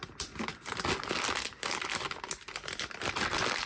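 Small plastic zip-lock bags crinkling irregularly as they are handled and squeezed down to push the air out.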